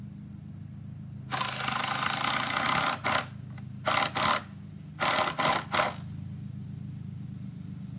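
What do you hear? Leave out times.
Cordless screw gun driving wood screws into lumber.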